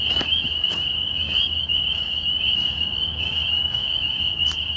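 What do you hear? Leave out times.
A dense chorus of northern spring peepers: many high-pitched peeps overlapping into one steady, unbroken ring.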